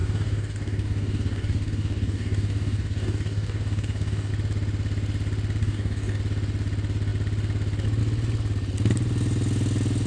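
Four-wheeler (ATV) engine idling steadily, its note rising a little near the end as it starts to pull, with one sharp thump about nine seconds in.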